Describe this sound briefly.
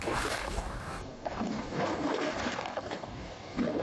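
Hooked largemouth bass thrashing at the surface beside the boat, irregular splashing and water sloshing as it is played in on the line.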